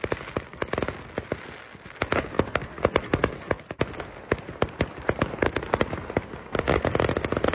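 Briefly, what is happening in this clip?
Aerial fireworks going off in rapid succession: many sharp bangs and crackling bursts.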